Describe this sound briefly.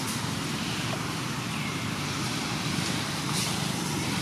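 Steady forest ambience, a constant hiss and rumble.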